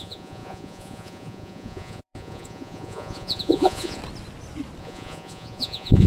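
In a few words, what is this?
bird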